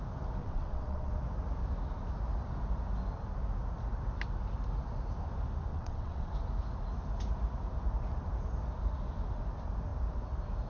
Rain, trains, clangy bells, autumn robin, ravens, stream from the Schöneberger Südgelände nature reserve, Berlin, Germany - Train thumps and crackles
Early morning just after sunrise. A cold and clear Sunday, slightly frosty. The atmosphere is still, the rain has stopped, wildlife is silent, the city very distant. Every two or three minutes the quiet is punctuated by powerful train moving fast. Some seem to leave a trail of harsh sharp crackling in their wake. I've not heard this sound before and don't know what it is - maybe electrical sparks on icy cables.